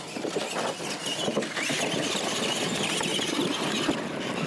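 Two radio-controlled monster trucks racing over a dirt course with ramp obstacles: electric motors running and tyres scrabbling on dirt, with repeated knocks and clatters as the trucks go over the obstacles. The loudest running stops about four seconds in.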